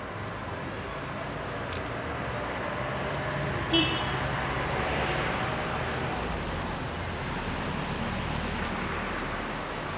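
Road traffic going by: a car passes, swelling and fading, louder about five seconds in. A short, sharp toot sounds once about four seconds in.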